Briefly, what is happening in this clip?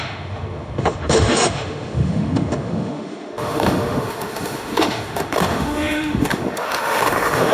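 Skateboard rolling, with many sharp clacks and slaps of the board and wheels striking the ground scattered throughout.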